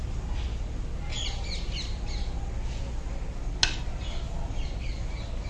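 Birds chirping in the background, with a cluster of quick high chirps about one and a half seconds in, over a low steady hum. One sharp click sounds a little past three and a half seconds in.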